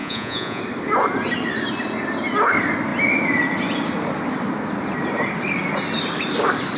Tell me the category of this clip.
Soundscapes > Nature